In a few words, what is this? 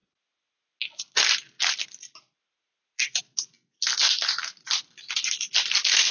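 foil wrapper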